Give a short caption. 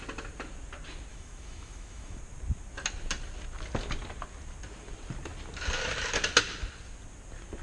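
Footsteps scuffing and crunching on a gritty, debris-strewn concrete floor: scattered light clicks and taps.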